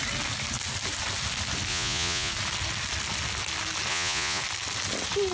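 Chicken breasts, steaks and sausages sizzling in a Rockcrok stoneware grill pan over an open wood fire: a steady hiss of frying with occasional sharp crackles.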